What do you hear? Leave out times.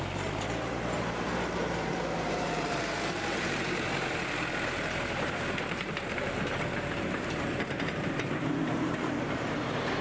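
Diesel farm tractor engines running steadily as tractors work the dirt pulling track and tow the sled and leveler.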